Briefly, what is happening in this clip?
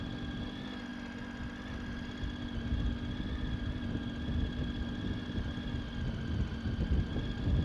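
Motorcycle engine pulling away.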